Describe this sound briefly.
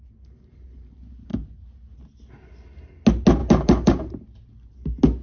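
A small locksmith hammer taps a punch held on the top of a brass Emhart mortise cylinder, working the cap strip into place.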